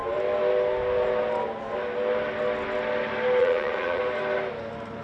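Steam locomotive whistle sounding a long chord of several notes. The chord swells louder about half a second in and stops about four and a half seconds in.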